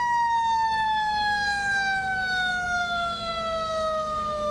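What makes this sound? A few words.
siren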